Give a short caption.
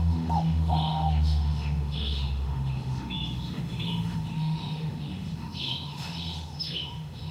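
Several songbirds chirping and singing, short high chirps repeating throughout.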